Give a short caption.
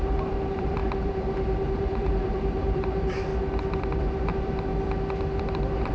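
Airbus A319 cabin noise while taxiing after landing: a steady drone with a constant low hum and a rumble from the moving aircraft, with a few light knocks.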